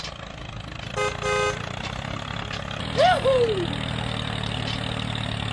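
Steady tractor-engine running sound for a toy mini tractor on the move. A short horn toot comes about one and a half seconds in, and a brief voice exclamation near the middle.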